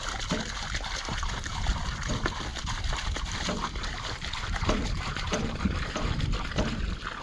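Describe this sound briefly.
Livestock bleating over outdoor noise.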